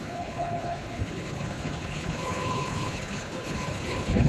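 Heavy rain and gusty storm wind making a steady hiss, with a brief low rumble near the end.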